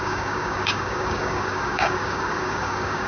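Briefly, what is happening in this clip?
A teaspoon scraping thick batter off a measuring spoon into small puto molds.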